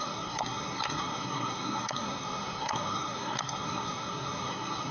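Computer mouse clicking six times in irregular succession, sharp single clicks about half a second to a second apart, over a faint steady hiss, as checkboxes are ticked one by one.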